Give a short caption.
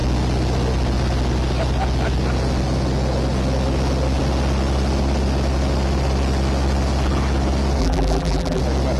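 Light aircraft's piston engine and propeller heard from inside the cockpit, running steadily.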